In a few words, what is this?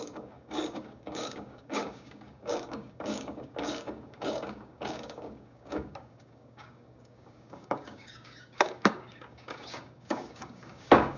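ratchet wrench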